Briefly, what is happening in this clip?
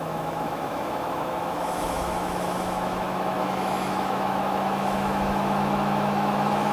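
Prusa Box enclosure fans, driven by a PWM temperature controller, spinning up: a steady hum that slowly rises in pitch and grows louder as the controller's sensor is warmed in the hand and the fans are sped up.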